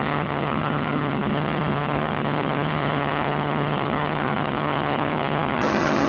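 Steady rushing roar of tsunami floodwater surging through a town and carrying debris. About five and a half seconds in it changes abruptly to a brighter, fuller rush of water.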